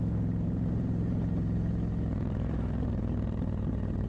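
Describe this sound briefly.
Triumph Scrambler 1200 XC's 1200 cc parallel-twin engine running at a steady cruise.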